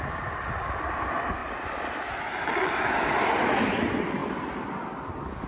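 A passing motor vehicle whose noise swells to a peak about halfway through and then fades, heard over wind on the microphone.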